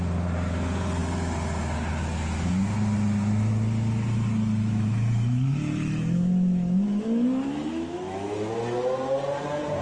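Lamborghini Aventador's V12 engine idling, then revving as the car pulls away about two and a half seconds in and accelerating hard, its pitch climbing in rising sweeps, the last and steepest one breaking off abruptly near the end.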